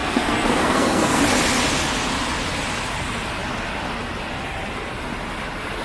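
Tyres hissing on wet pavement over steady road and wind noise, with a louder swish that swells and fades between about a half and two and a half seconds in, as of a vehicle passing on the wet road.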